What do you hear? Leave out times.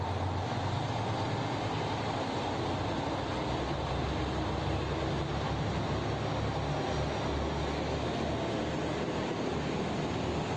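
JR Shikoku N2000-series diesel tilting train moving past along the platform: a steady loud rumble of its diesel engines and wheels on the rails.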